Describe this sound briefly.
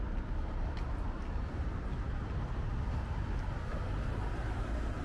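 Steady rumble of city traffic, with a few faint clicks.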